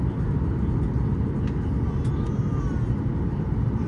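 Steady low rumble of a Boeing 737 MAX 8's CFM LEAP-1B engines and rushing air, heard from inside the passenger cabin.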